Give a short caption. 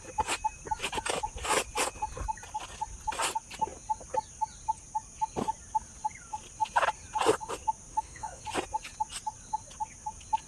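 Coconut husk being split and levered off on an upturned hoe blade: irregular sharp cracks and rips of fibrous husk.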